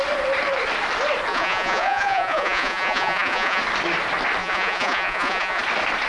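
Small audience applauding steadily, with a short call from someone in the crowd near the start and again about two seconds in.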